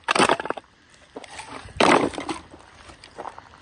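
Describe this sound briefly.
Pieces of scrap wood knocking and crunching as they are handled.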